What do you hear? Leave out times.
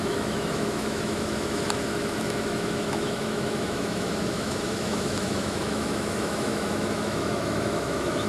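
Heavy goods truck's diesel engine running at low speed, a steady low drone, with other road traffic passing.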